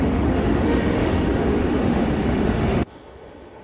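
Train running past at a station platform: a loud, steady rumble of wheels and rails that stops abruptly about three seconds in, leaving fainter station hall noise.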